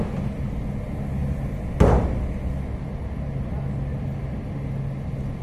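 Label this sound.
bang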